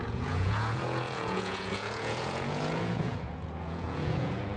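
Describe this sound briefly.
Cars and a pickup truck driving past on a street, their engines accelerating.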